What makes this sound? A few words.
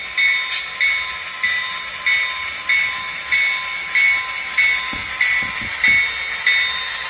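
model train sound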